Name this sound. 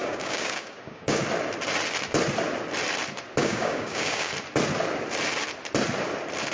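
fireworks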